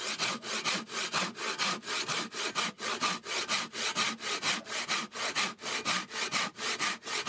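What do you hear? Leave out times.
Freshly resharpened Japanese ryoba pull saw crosscutting a wooden block with quick, even strokes.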